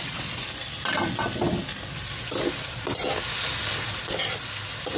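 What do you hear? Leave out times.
Long beans, chicken and pork sizzling as they are stir-fried in a wok: a steady hiss, with irregular sharp clinks and scrapes of the spatula against the pan.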